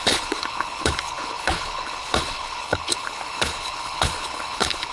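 Wood being chopped with a hatchet, most likely kindling for a campfire: about ten sharp strikes at an even pace, roughly one every two-thirds of a second.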